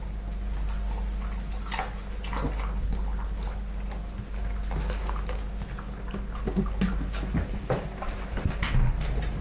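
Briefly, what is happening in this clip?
A dog eating leaves taken from a hand and nosing about on a wooden floor.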